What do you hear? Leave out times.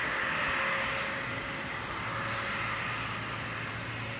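Airplane engine noise heard from beside an airfield: a steady rush with a low hum that slowly eases off.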